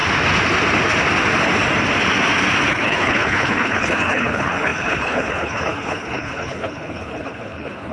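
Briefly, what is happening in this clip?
Freight train of autorack cars rolling past on the rails, a steady wheel-on-rail rumble that fades as the cars move off into the distance.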